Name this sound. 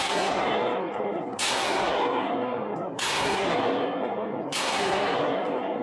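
handgun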